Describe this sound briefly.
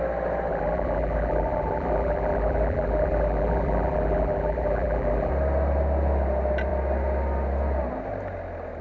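Asia Rocsta 4x4's engine running under load through deep mud and water, with a steady low rumble.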